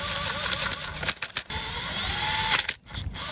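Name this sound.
impact driver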